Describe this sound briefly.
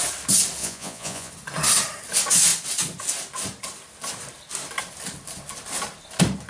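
Irregular knocks, scrapes and creaks of wooden floorboards being handled and fitted over foam insulation boards, with someone shifting about on the floor on hands and knees.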